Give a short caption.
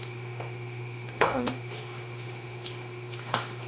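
Peanut shells being cracked open by hand.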